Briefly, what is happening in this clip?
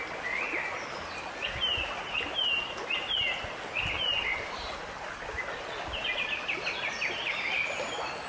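Several birds chirping and singing on and off over a soft, steady background hiss of outdoor ambience.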